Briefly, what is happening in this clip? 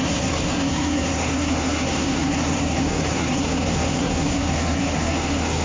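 Tractor engine running at a steady speed, an even low hum, while its hydraulics slowly pull a load down onto a shelf bracket.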